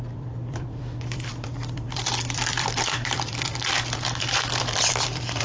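Plastic wrapper of a trading card pack being torn open and crinkled: a run of crackling rustles lasting about three seconds, with one sharp snap near the middle.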